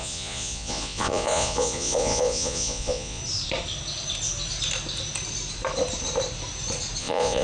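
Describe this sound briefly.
Scattered metal clicks, taps and clinks of a hand tool working on an automatic scooter's aluminium gearbox cover, undoing a bearing retainer.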